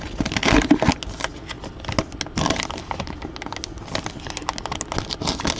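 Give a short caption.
A Donruss basketball trading card pack being torn open.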